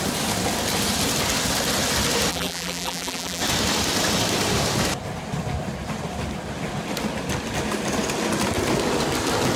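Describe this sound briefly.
G scale model trains running on their track: steady motor whirring with small clicks from the wheels on the rails.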